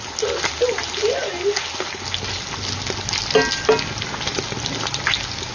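Bacon sizzling and crackling in hot fat in a cast iron skillet, a steady hiss with many small pops. A little past halfway, two sharp metal clinks ring out in quick succession, metal against the cast iron pan, and a faint wavering whine is heard during the first two seconds.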